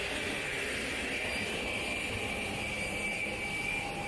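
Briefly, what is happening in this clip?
Jet aircraft noise.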